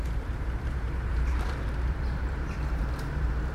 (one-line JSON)
{"title": "Hulksbrug, Angstel, Abcoude, Netherlands - A local corner", "date": "2018-07-03 10:05:00", "description": "Recorded with two DPA 4061's as a binaural setup/format. Traffic passing a small bridge.", "latitude": "52.27", "longitude": "4.97", "altitude": "2", "timezone": "Europe/Amsterdam"}